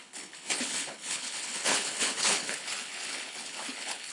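Gift wrap and packaging being handled, with irregular crinkling and rustling that is loudest in a sharp crackle about two and a half seconds in.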